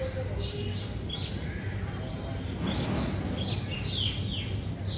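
Parrots in a tree giving a string of short, sharp calls, each falling in pitch, coming thicker about halfway through.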